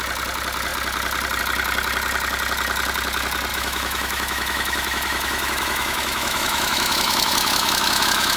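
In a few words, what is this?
diesel engine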